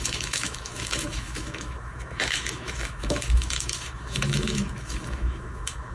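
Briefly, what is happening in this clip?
Purple dyed chalk blocks being broken and crushed by hand into chunks and powder.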